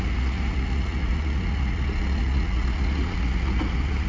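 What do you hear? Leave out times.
Backhoe loader's diesel engine running steadily while its rear arm works the bucket in the water.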